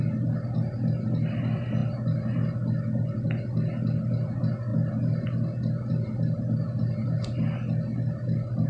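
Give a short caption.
1981 Emerson friction-drive ceiling fan running at full speed: a steady motor hum with a few faint clicks.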